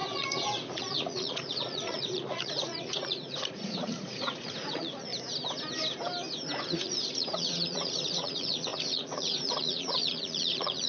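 Many small birds chirping busily: a dense, unbroken run of short, high, falling chirps.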